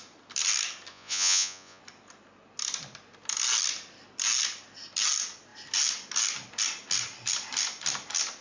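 Hand ratchet (socket wrench) clicking in short back-and-forth strokes as a bolt is tightened on a metal furniture leg. The strokes come about one every second at first, pause briefly, then speed up to about two a second near the end.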